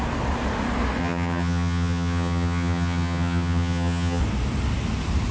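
Steady rush of motorway traffic, an even noise with no single vehicle standing out.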